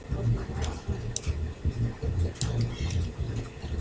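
A few sharp, separate clicks of a computer mouse over a low hum.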